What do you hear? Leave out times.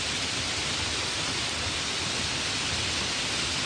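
Light rain falling steadily, an even hiss of rainfall.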